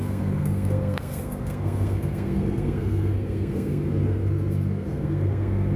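Ferry engines running with a loud, steady low drone that swells and eases every second or so, as the boat moves off from the pier.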